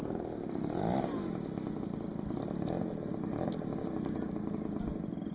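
Radio-controlled model airplane's piston engine buzzing in flight, rising and falling in pitch about a second in.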